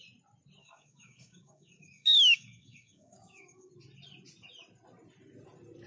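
Female Javan grey-throated white-eye (opior jawa) calling: soft scattered chirps, then one loud, short, down-slurred call about two seconds in.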